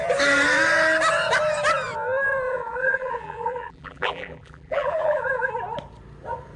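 Dog howling and yelping: long wavering cries in the first half, then short yelps that grow quieter toward the end.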